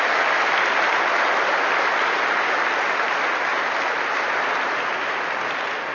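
A large audience applauding, a dense, steady clapping that slowly dies down near the end.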